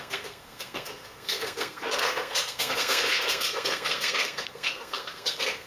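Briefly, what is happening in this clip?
Rustling and scratching from a litter of kittens wrestling on a towel, with scattered sharp clicks and taps.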